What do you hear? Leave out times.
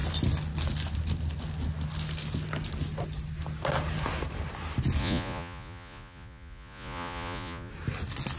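Tangled costume-jewelry chains, pendants and beads clinking and jingling faintly as they are handled and picked apart, with scattered sharper clicks.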